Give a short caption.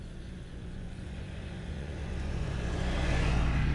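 A motor vehicle approaching and passing close by.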